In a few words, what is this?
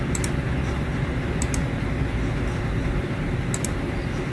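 computer mouse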